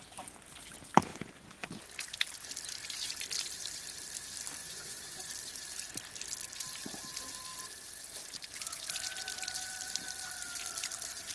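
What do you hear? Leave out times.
Water running from an outdoor tap hose and splashing over vegetables as they are rinsed by hand.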